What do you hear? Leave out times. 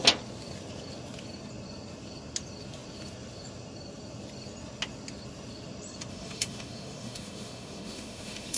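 Scattered metallic clicks and taps of a hand wrench and socket on the car's underside bolts as they are worked loose, over a steady low background hum.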